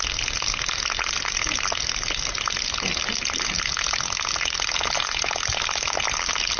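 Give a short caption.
Tabletop pot fountain running: water pouring from a tilted jug into a bowl and spilling into the basin below, a steady trickle with many small splashes.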